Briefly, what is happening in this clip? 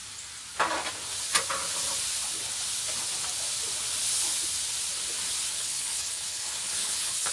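Salted water boiling in a large cane syrup kettle, stirred with a long pole.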